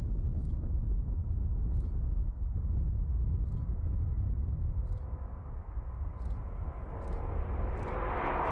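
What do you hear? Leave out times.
Airbus A350 jet engines at takeoff thrust.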